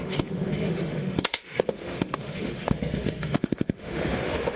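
Gunfire in a firefight: scattered single shots, then a quick burst of about eight shots about three and a half seconds in, over steady rushing background noise.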